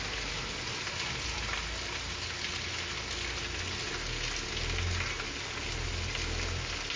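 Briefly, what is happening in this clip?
Heavy rain pouring onto pavement, a steady dense hiss of countless drops.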